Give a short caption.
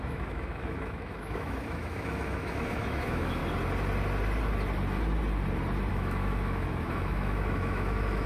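Motor vehicle engine and road noise heard from inside the cabin while driving.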